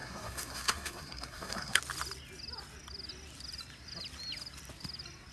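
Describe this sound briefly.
A few light knocks and handling noises from PVC pipe.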